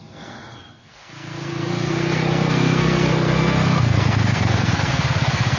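Heavy rain pouring down, coming in about a second in, with a small motorcycle's engine running through it. The engine's pitch drops about three and a half seconds in as the bike slows, and it then chugs at low revs.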